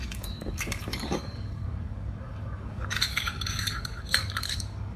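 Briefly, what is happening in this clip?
Miniature stainless steel toy pots, bowls and lids clinking and clattering against each other as they are handled and set down. The clinks come irregularly.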